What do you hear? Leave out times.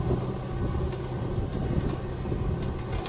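JCB 3DX backhoe loader's diesel engine running steadily while the backhoe digs soil and swings to dump it into a truck, its note rising and falling with the hydraulic load. It has louder, rougher spells.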